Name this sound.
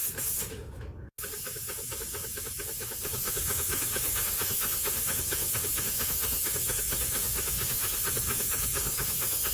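paint sprayer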